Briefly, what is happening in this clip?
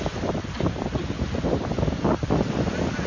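Wind buffeting the microphone over small surf waves washing onto a sandy beach.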